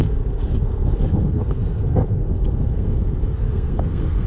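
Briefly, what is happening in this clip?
Wind buffeting the microphone during a bicycle ride, a steady low rumble.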